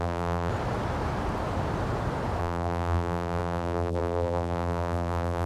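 Steady outdoor background noise, an even low rumble with no distinct events. A few faint, short tones come in about three and a half to four and a half seconds in.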